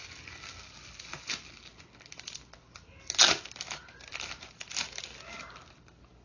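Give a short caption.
Plastic wrapping around a trading card crinkling and rustling as it is pulled open.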